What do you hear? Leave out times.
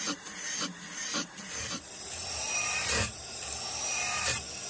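Angle grinder with an abrasive cut-off disc cutting through a stainless steel knife blade, a steady grinding run that dips and speeds back up a few times.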